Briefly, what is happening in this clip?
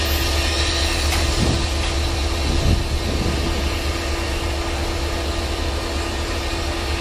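Freight train cars rolling slowly past at close range: a steady low rumble of wheels on rail with a constant tone on top.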